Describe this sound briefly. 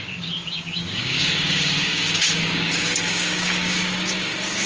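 Foam packing and cardboard rustling and knocking as the top foam insert is lifted out of a generator's shipping box and the plastic-wrapped generator is uncovered, with a few sharp knocks.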